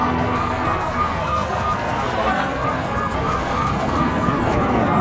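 Emergency vehicle siren in fast yelp mode, about three rising-and-falling sweeps a second, over steady city street noise.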